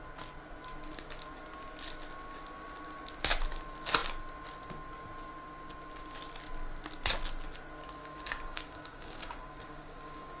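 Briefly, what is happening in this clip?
2017-18 Panini NBA Hoops foil card packs crinkling and tearing as they are opened, with scattered sharp clicks and snaps of the cards and packs being handled. A faint steady tone hums underneath.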